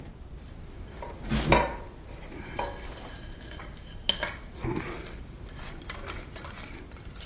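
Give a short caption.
Metal floor-lamp pole sections being handled and screwed together: irregular small clinks and scrapes of metal tube.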